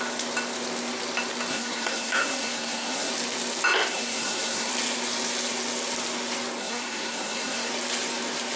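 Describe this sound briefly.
Soy-milk gravy sizzling in a hot frying pan as it is poured over stir-fried mushrooms and vegetables and stirred in.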